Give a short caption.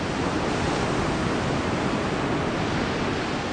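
Ocean surf washing onto a beach, a steady rushing noise.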